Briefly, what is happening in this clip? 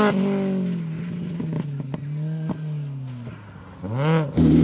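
Rally car engines run at full throttle, revs climbing and dropping again and again as the drivers shift gears and lift through the corners.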